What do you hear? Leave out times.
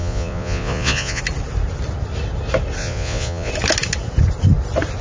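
Hand-tool handling on an alternator mounting bolt: scattered light metal clicks, clinks and scrapes of a ratchet and socket extension.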